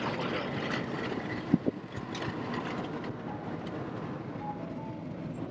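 Steady road noise inside a car moving on a highway: tyre and engine rumble, with one sharp knock about one and a half seconds in.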